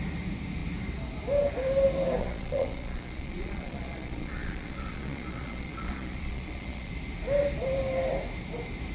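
A dove cooing: a short, low phrase of a few notes about one and a half seconds in and again near the end, with fainter bird calls in between.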